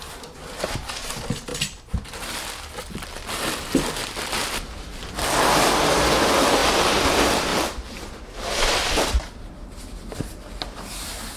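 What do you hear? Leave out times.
Cardboard shipping boxes being handled.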